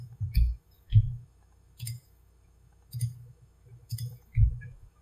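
Computer mouse clicking, about eight short clicks at an uneven pace, as polygons are picked one at a time.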